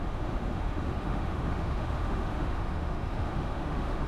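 KTM 390 Adventure single-cylinder motorcycle riding up a steep 11% grade, the engine pulling under load under a steady rush of wind and road noise.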